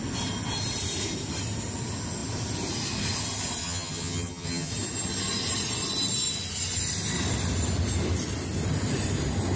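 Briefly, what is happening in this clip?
Double-stack intermodal container train rolling past at close range: a steady rumble of steel wheels on rail, with a high, wavering wheel squeal above it and scattered clicks as wheels cross rail joints.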